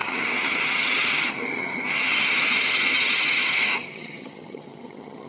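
Loud hissing of a long draw through a dual-coil, roughly 0.2-ohm rebuildable dripping atomizer, with the vapor breathed out as a dense cloud. The hiss lasts about four seconds, dips briefly in the middle, then stops.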